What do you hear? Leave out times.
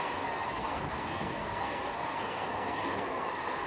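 Freight train hauled by a GB Railfreight Class 66 diesel locomotive passing through at speed: a loud, continuous rumble of wagons on the rails with a steady high ringing whine over it.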